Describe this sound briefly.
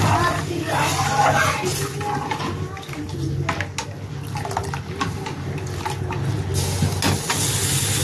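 Metal ladle stirring thin kadhi batter of yogurt and gram flour in a metal kadai: irregular scrapes and clinks of the ladle against the pan with the liquid sloshing, over a steady low hum.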